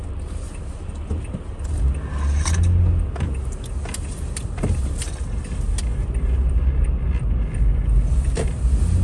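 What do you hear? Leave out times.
Car cabin noise while driving on wet pavement: steady low engine and road rumble with tyre hiss, swelling a little a few times, and scattered light clicks and taps.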